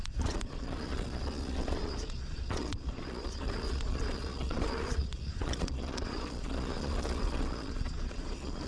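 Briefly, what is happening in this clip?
Mountain bike rolling fast over a dirt singletrack: a steady rush of tyre and wind noise on the microphone, with low buffeting and scattered knocks and rattles from the bike over bumps.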